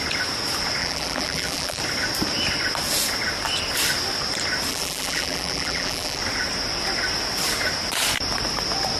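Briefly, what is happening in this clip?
Steady high-pitched insect drone with scattered small clicks and smacks of someone chewing and sucking on juicy grapes.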